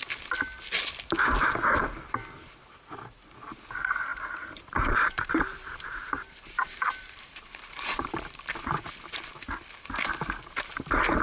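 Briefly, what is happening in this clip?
Footsteps of a hiker and a guide dog crunching over loose rock and gravel, in irregular bursts with sharp clicks and knocks, along with rustling from the packs and gear being carried.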